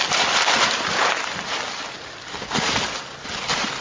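Dry fallen leaves rustling and crackling as a hunting dog grabs and worries a freshly shot raccoon on the ground, busiest in the first second and then dying down, with a couple of dull knocks near the end.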